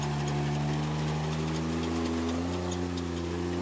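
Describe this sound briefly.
Heavy diesel engine running steadily.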